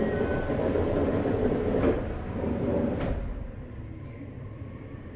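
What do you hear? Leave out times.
Inside a JR Hokkaido 733-3000 series electric train's motor car running on the line.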